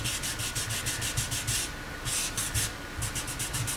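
Quick back-and-forth scrubbing on a quilted maple guitar top, about five strokes a second with two short breaks, working water-based stain down into the pores of the end grain.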